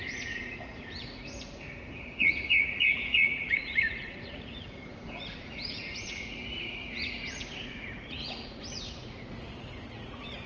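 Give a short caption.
Small songbirds chirping and twittering in repeated bouts of quick, high chirps, some bouts fast and rhythmic. A faint steady low hum runs beneath.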